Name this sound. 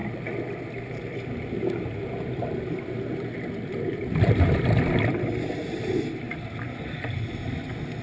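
diver breathing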